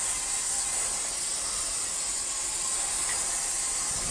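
Aerosol spray-paint can spraying in one long, steady hiss that cuts off suddenly at the end.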